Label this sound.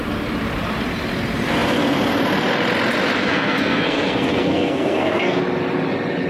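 crane engine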